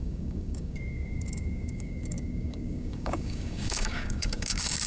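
Steady low rumble, then about four seconds in a sudden loud rattling as a bass is hooked and the baitcasting reel is cranked fast to fight it.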